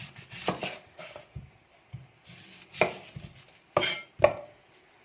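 Kitchen knife slicing through a red onion into rounds on a wooden cutting board: several separate knocks of the blade on the board, the loudest two near the end.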